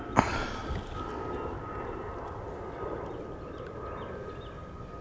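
Airplane droning overhead, steady, with one sharp knock about half a second in.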